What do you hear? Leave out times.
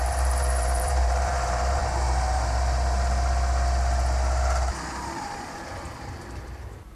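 Milling machine running with an end mill cutting a metal workpiece on a rotary table, a steady machining sound with a low hum.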